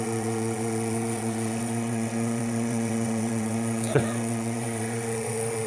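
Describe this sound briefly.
Vacuum pump for a vacuum clamping jig running with a steady hum while holding vacuum.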